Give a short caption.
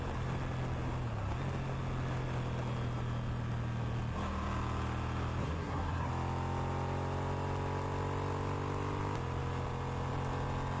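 Honda RC51's V-twin engine running at road speed under a steady rush of wind.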